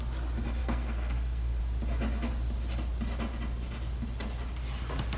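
Pencil scratching on paper in many short, quick strokes, faint, as small spikes are drawn on a cactus.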